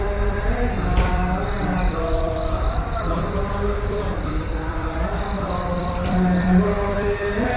台北市中山區圓山里 - Standing next to the temple
Standing next to the temple, Temple chanting voices, Aircraft flying through, Birds singing, Binaural recordings, Zoom H4n+ Soundman OKM II